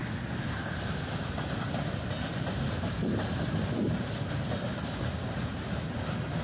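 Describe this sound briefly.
Freight train boxcars rolling past at close range: a steady rumble of steel wheels on rail.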